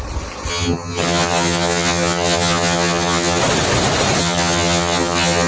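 A rocky mountain stream rushing over boulders and small cascades: a steady, even rush of water that comes in suddenly about half a second in, after a quieter low rumble.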